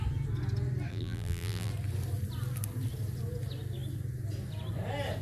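Outdoor background sound: small birds chirping faintly over a steady low hum and indistinct voices, with one short wavering call near the end.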